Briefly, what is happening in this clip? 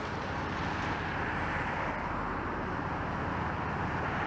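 Road traffic passing close by in a steady stream, swelling and fading as vehicles go past, over a tracked demolition excavator working.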